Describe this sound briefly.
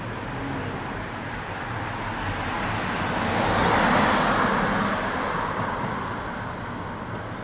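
Road traffic noise, with one vehicle passing close.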